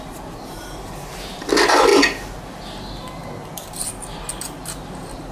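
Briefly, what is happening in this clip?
Small steel tools being handled: a screwdriver shaft scraping and clinking against a homemade steel countersink collar and drill bit.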